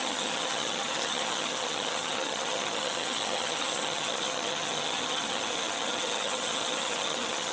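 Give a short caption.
TIG welding arc on stainless steel tubing, a steady hiss with a faint steady tone.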